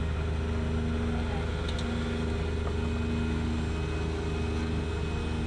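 Jeep engine running steadily at low revs, an even low hum with no revving, as the Jeep crawls or waits on the rock.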